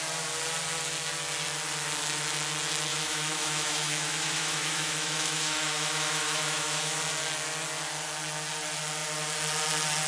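DJI Inspire 1 quadcopter hovering, its four motors and propellers giving a steady pitched buzz over a rushing hiss, a little louder near the end.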